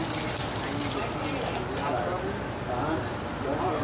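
Indistinct voices of people talking some way off, over a steady low background hum, with light crackling in the first couple of seconds.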